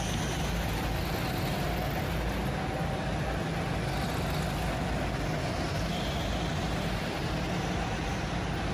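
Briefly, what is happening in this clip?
Steady, loud mechanical rumble and hiss of an indoor go-kart track, unbroken throughout.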